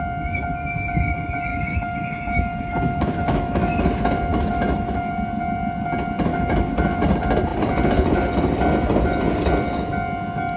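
Iyotetsu electric train rolling over the diamond crossing with the tram line, its wheels clacking over the crossing rails, growing louder from about two and a half seconds in. A level-crossing warning bell rings steadily over it.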